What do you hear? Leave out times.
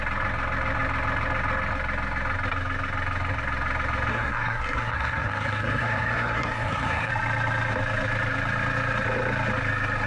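Branson compact tractor's diesel engine running steadily while the front loader works soil, its low note shifting a few times as the load changes.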